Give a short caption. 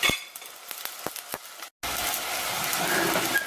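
Wet, freshly rinsed quinoa sizzling and crackling in hot vegetable oil in a stainless steel pot, the water on the grains spitting in the oil.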